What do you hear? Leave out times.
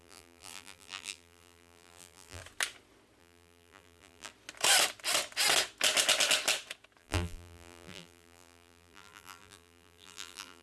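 Clicks, taps and clatter of hands and a pick working parts into an angle grinder's plastic motor housing while a new field coil is fitted.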